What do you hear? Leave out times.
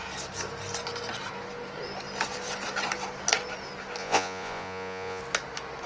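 Die-cut cardstock being handled and the backing peeled off its double-sided tape: soft rustling with about six scattered light clicks and taps. A faint steady hum runs underneath.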